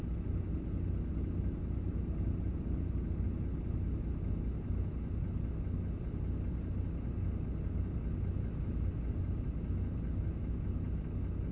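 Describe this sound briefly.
Diesel engine of a MAN Lion's City LE (A78) bus running steadily, heard from inside the passenger cabin as an even low drone with no gear changes or changes in speed.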